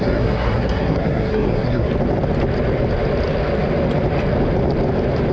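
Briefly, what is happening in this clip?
Steady rush of wind on the microphone with road noise from moving along, unbroken throughout.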